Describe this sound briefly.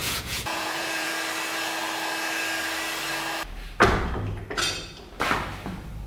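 Scattered workshop handling knocks and clicks.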